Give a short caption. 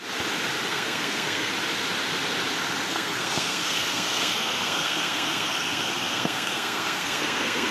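Dhardariya waterfall's white water rushing over rocks at its top, a steady even rush of falling water.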